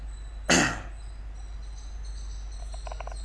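A single short cough about half a second in, over a steady low hum and a faint high-pitched whine.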